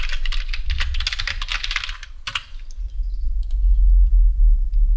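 Computer keyboard typing: a quick run of keystrokes for about two and a half seconds, then a few separate mouse clicks, over a low steady hum.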